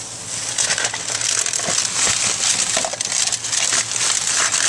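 Plastic crinkling and crackling, a dense run of sharp crackles from about half a second in until near the end, as a broken VHS tape is handled and put into a plastic trash bag.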